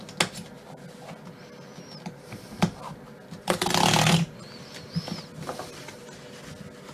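Cardboard mailer's perforated tear strip being pulled open by hand: faint handling and a few light clicks, with one short tearing rip just under a second long about three and a half seconds in.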